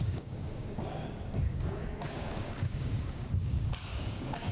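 Floor-hockey sticks knocking a plastic ball and clacking on a wooden gym floor: irregular sharp knocks, one or two a second, echoing in a large gymnasium.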